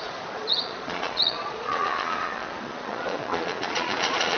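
A small bird chirps three times in quick short notes. About three and a half seconds in, a fast clattering rattle of rapid clicks starts up.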